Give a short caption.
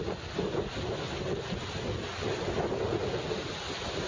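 Wind buffeting the microphone over the steady wash of small surf waves.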